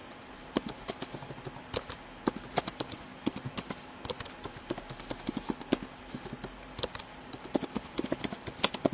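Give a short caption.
Computer keyboard typing: quick runs of keystroke clicks in bursts, with short pauses between words and lines. A faint steady hum sits under it.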